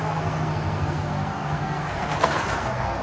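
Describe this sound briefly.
A motor vehicle passing on the street.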